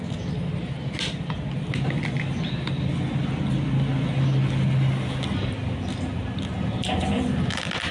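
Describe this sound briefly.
Raw basmati rice grains crunching as they are chewed.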